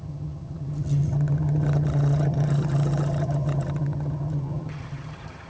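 Straight-piped (cat and muffler deleted) 4.6 L Northstar V8 of a 1996 Cadillac Eldorado pulling away under throttle. A loud, deep exhaust note comes in about half a second in, holds steady, and cuts off suddenly about four and a half seconds in, leaving a fainter engine rumble.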